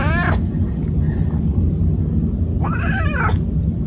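Bombay cat meowing twice: a short meow right at the start and a second, arching meow about three seconds in. He is hungry, fasted before dental surgery, and asking for food.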